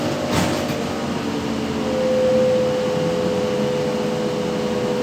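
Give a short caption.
Inside a ZiU-682G-012 trolleybus while it drives: a steady electric hum of several held tones over road and cabin noise.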